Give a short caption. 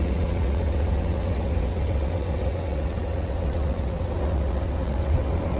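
Ford 352 cubic-inch (5.8 L) V8 of a 1960 Thunderbird idling steadily.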